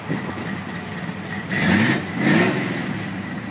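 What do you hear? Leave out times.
Classic Ford car's engine idling, revved in short blips.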